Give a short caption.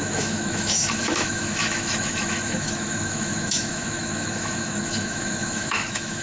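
Chef's knife slicing through half-cooked beef on a plastic cutting board, the blade knocking the board in several sharp taps, over a steady low hum.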